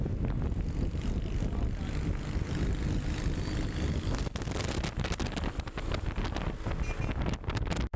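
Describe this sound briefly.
Wind buffeting the microphone of a camera on a moving vehicle, over steady road and engine noise.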